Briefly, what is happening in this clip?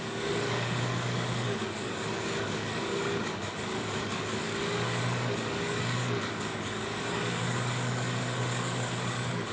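Heavy truck's diesel engine running under load as the truck crawls up a muddy slope, a steady low engine note that drops away briefly a few times.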